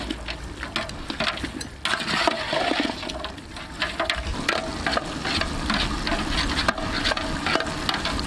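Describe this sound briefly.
Chunks of meat in curry sauce being stirred in a large metal pot with a long utensil: wet sloshing and churning, with many short scrapes and clicks of the utensil against the pot.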